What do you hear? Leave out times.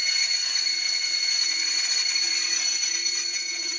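Open box wagons of a slow freight train rolling past, their wheels giving a loud, high-pitched squeal made of several steady tones.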